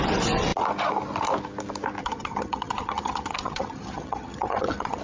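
Irregular clicks, knocks and scrapes of a hard clear plastic tub moving on a wooden table top, over a steady low electrical hum. It follows a short stretch of louder noise that cuts off abruptly a little under a second in.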